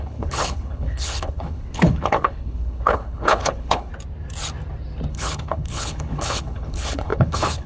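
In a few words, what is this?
ratchet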